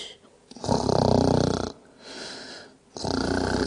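A woman making pretend snores: two loud, rattling snores about two seconds apart, with a softer breath out between them.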